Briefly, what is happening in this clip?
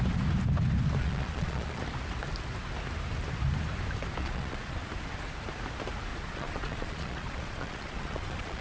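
Heavy rain falling steadily on a canvas tent.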